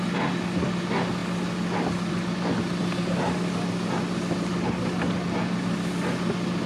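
Steam locomotive exhaust beats, slow and regular at a little over one chuff a second, fading away about halfway through, over a steady low hum.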